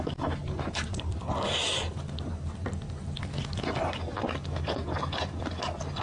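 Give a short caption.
Close-miked biting and chewing of a grilled sweet-potato-starch sheet (kao shao pi) with pork intestine, heard as many short mouth clicks and smacks.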